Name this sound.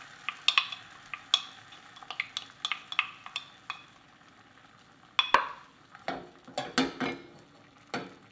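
frying egg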